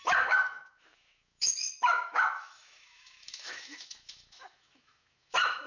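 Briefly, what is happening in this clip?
Small dog barking.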